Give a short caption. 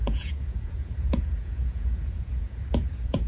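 Light, irregular taps of a stylus on an iPad's glass screen, about eight in all.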